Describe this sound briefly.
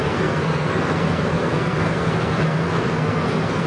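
Montreal Metro rubber-tyred train running through the tunnel, heard from inside the car: a steady, loud rumble with a constant hum that holds at an even level.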